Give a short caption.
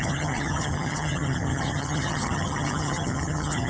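Water from a newly started pond pump spilling over a flat waterfall stone and splashing into a garden pond, a steady rushing sound with a low hum underneath.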